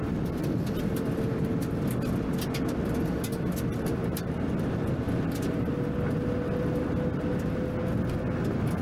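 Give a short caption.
Car engine running with tyre and road noise, heard from inside the cabin. The engine's pitch drifts gently up and down with speed, and there are a few light clicks now and then.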